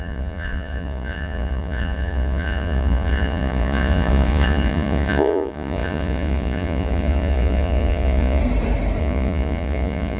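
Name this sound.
freight train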